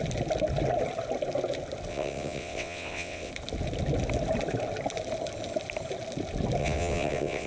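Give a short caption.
Underwater sound heard through a camera housing on a scuba dive: a muffled low watery rush of the divers' exhaust bubbles, swelling several times as breaths go out, with scattered faint clicks.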